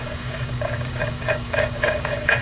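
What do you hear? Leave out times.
A cabinet-door knob being threaded onto its screw by hand: faint small ticks and scrapes as it turns.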